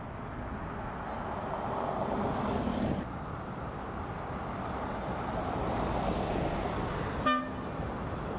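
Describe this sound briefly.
Vans driving past one after another, their tyre and engine noise swelling and fading with each pass. Horns toot over it.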